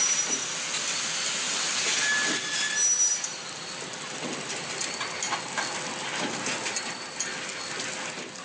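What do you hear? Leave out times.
Plastic fork packing machine running: a steady mechanical clatter over a constant hum, with scattered knocks.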